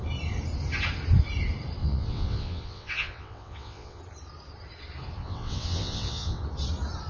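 Bird calls: about four short calls, spaced a couple of seconds apart, over a steady low hum.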